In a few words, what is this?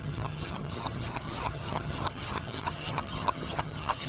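typewriter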